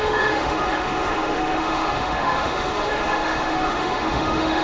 The noon bells of St Bridget Church over the Radunia river gurgling.
Apart from the standard city traffic noise there is the noise of glass polishers used nearby at the then newly built Heweliusza 18 office building.
Tascam DR-100 mk3, built-in Uni mics.
województwo pomorskie, Polska, 27 November, 11:56